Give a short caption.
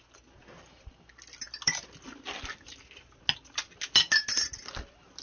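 Metal spoons clinking against ceramic plates and glass bowls, in short irregular clinks, as potato filling is scooped into fuchka (pani puri) shells.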